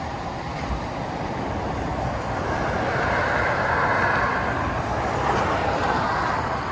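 Road traffic: a vehicle's rushing noise swells for a few seconds in the middle and then fades, over a steady low rumble.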